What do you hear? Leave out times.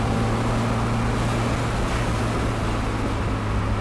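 1995 Mazda Miata's 1.8-litre four-cylinder engine and road noise, heard from inside the cabin while driving.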